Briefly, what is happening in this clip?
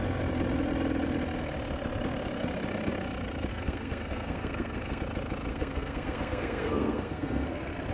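GasGas EC 300 two-stroke enduro motorcycle engine heard from the rider's seat, running at low to moderate revs with the throttle opening and closing as it rides a rough dirt trail.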